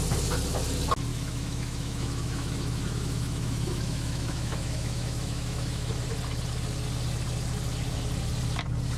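A steady low hum with a faint even hiss, as from a kitchen appliance or fan. A few light knocks come in the first second, and a single click near the end.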